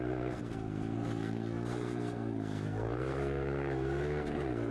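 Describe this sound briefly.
Pit bike engine being ridden hard, revving up and dropping back again and again as the rider accelerates, shifts and backs off through the corners and straights of a dirt motocross track. Heard from on board the bike.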